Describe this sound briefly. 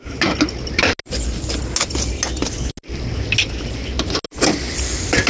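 A steel spoon scraping and clinking against a metal kadhai as cooked potatoes and green beans are stirred, in quick irregular strokes over a low steady hum. The sound breaks off abruptly several times where short clips are joined.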